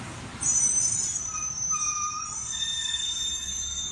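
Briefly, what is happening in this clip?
Garbage truck rolling along with a low engine rumble.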